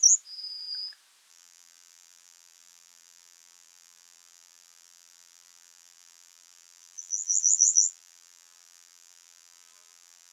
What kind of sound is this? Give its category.
Soundscapes > Nature